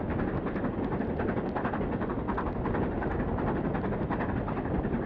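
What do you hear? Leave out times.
Train running at speed behind the steam locomotive 70013 Oliver Cromwell, a BR Standard Class 7 'Britannia' 4-6-2, heard from a carriage window as a loud, steady rush of locomotive, wheels on rail and wind. Scattered sharp clicks come from char thrown out of the smokebox striking the camera.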